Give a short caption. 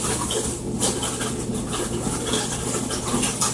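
Running aquarium equipment: a steady low hum with faint, irregular water trickling and patter.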